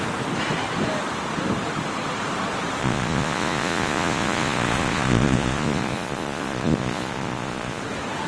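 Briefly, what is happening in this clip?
Steady rush of wind and surf, with irregular gusts of wind buffeting the microphone.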